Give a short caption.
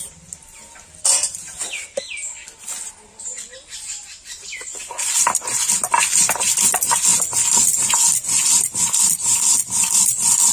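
Dried red chillies and spices being ground on a sil-batta, a flat stone slab with a stone roller.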